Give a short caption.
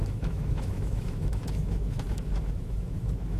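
Car driving on a snow-covered road, heard from inside the cabin: a steady low rumble of engine and tyres, with a few faint scattered clicks.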